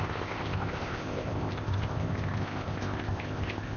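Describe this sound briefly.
Steady rain falling, with scattered single drops tapping close by.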